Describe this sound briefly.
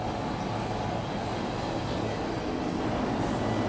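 Outdoor propane burner under a stockpot, running at full flame with a steady rushing noise and a faint low hum, as the water is brought up to a boil.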